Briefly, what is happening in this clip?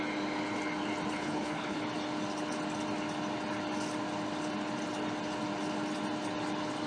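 A small electric blower motor on a microsoldering bench, running steadily with a constant hum under an even whir.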